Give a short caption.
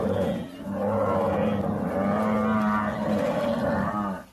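African buffalo bellowing.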